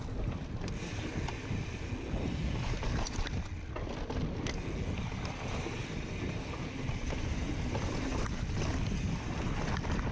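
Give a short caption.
Wind rushing over the microphone of a mountain bike descending a dirt singletrack, with the rumble of the tyres and many short knocks and rattles from the bike over bumps.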